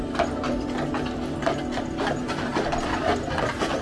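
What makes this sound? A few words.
horse hooves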